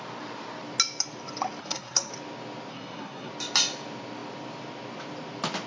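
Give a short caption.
Bar tools and glassware at work while a cocktail is mixed: gin and lime juice poured into a steel jigger and shaker tin, with a dozen or so sharp clinks of metal and glass spread through. A steady hum runs underneath.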